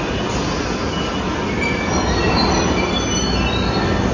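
A London Underground Piccadilly line 1973 Stock train running through the station, a loud rumble of wheels on rails with short, high-pitched wheel squeals that come thickest in the middle and later part.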